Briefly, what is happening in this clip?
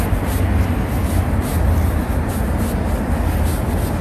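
Steady outdoor city ambience: a continuous low rumble with a fainter hiss above it.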